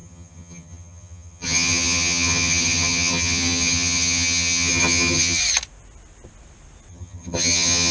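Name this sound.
cordless drill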